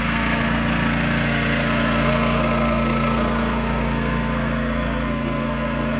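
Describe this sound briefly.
Yamaha 2000is portable inverter generator running steadily with an even engine hum.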